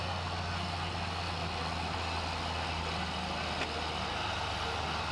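Large farm tractors' diesel engines running steadily at low speed, a constant low drone.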